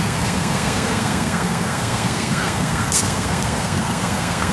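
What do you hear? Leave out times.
Wind rumbling on the microphone, a steady low rumble with only faint sounds above it.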